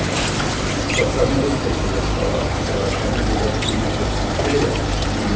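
Aquarium water trickling and splashing from the tanks' filters, over a steady low hum.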